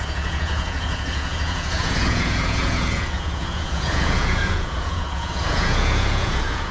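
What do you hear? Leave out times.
1931 Ford Model A's four-cylinder flathead engine running as the car is driven away, its revs swelling and easing a few times.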